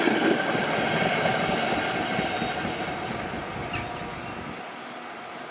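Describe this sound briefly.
EP09 electric locomotive accelerating out of the station and passing close.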